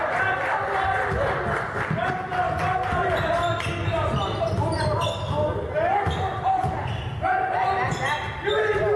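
A basketball bouncing on a hardwood gym floor during play, with players' shouts and calls throughout, echoing around a large gym.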